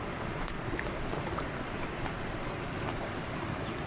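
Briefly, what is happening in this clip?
Insects buzzing steadily at a single high pitch, with scattered sharp clicks and soft rustles of a hand mixing rice on a banana leaf and of eating.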